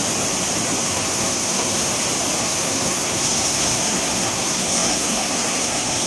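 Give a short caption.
Mountain river rapids: white water rushing steadily over boulders.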